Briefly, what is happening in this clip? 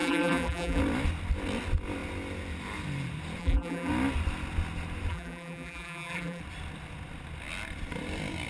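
KTM motocross bike's engine revving up and down again and again as the rider accelerates and backs off around the track, heard from the rider's helmet with wind rushing over the microphone. A few sharp knocks cut in along the way.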